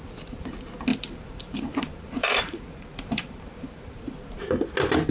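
Hand work at a two-pole miniature circuit breaker's screw terminals: a screwdriver and wires make faint scattered clicks and a short rustle about halfway through. A few sharper plastic clicks come near the end.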